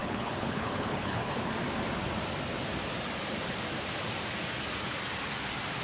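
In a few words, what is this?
waterfall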